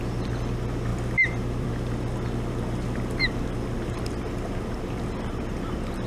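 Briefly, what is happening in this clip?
Short, separate osprey chirps, about seven in all.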